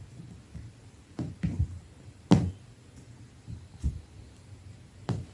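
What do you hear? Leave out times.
Kittens wrestling with their mother cat against a cloth-covered sofa and floor: quiet, irregular soft thumps and scuffs, with a few sharper clicks.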